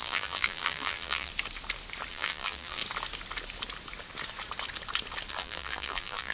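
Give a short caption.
South American coatis lapping water from a basin: a continuous rapid run of small wet clicks.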